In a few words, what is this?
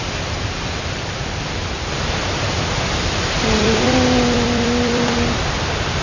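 wind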